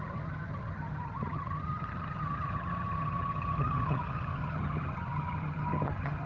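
A motor vehicle's engine running, a low rumble that grows louder, with a thin tone above it that steps up and down in pitch and a single sharp click near the end.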